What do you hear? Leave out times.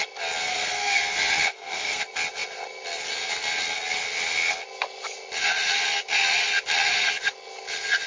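Wood lathe running with a steady hum while a turning tool cuts the spinning hybrid cherry burl and epoxy blank, giving a scraping hiss. The cut stops and starts several times as the tool is lifted off the work.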